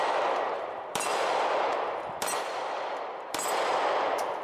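Handgun fired at a steady pace, three shots about 1.2 seconds apart, each followed by about a second of metallic ringing.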